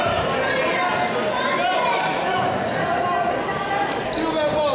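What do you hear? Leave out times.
A basketball being dribbled and bounced on a hardwood gym floor during play, amid the voices of players and spectators in a large, echoing gym.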